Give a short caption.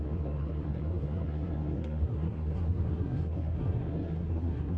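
Cabin sound of a Marcopolo Paradiso 1800DD G6 double-decker coach on a Scania K420 chassis cruising on an expressway. The rear-mounted diesel engine keeps up a steady drone over road noise, its note drifting slowly in pitch as the speed changes.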